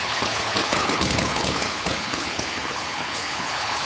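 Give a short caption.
Ballpark crowd cheering steadily after a home run.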